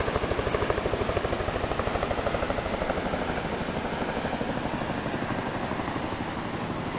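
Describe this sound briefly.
Ocean surf breaking on a wide sandy beach: a steady rush of noise.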